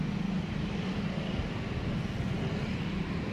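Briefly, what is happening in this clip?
Road traffic noise, vehicle engines running steadily.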